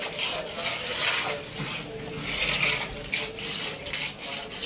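Long-handled rubber floor squeegee scraping across a wet concrete floor and pushing standing rainwater, in repeated splashing strokes about one a second.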